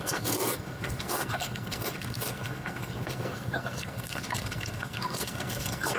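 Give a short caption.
A person eating: irregular chewing and crunching, with short sharp clicks now and then, over a faint steady low hum.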